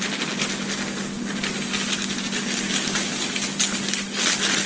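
Clear plastic bag crinkling and rustling as dry cake mix is shaken and squeezed out of it, over a steady low hum.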